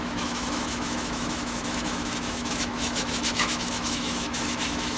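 Paper towel rubbing over a freshly oil-quenched steel knife blade, wiping off the quench oil in a run of short strokes, over a steady low hum.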